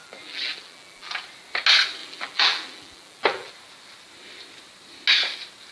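Kitchen dishes being handled: about six sharp knocks and clinks of plates set on the counter, two of them loud, with soft rubbing between as hands spread masala paste over a chapati.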